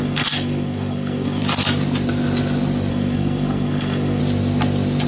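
Two sharp metal clicks, about a second and one and a half seconds in, over a steady low hum: a small TSA luggage padlock being handled in a bench vise while picking tools are readied.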